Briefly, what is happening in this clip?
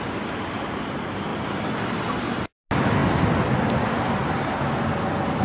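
Steady hiss of road traffic and wind, with wind buffeting the microphone in gusts that grow in the later part.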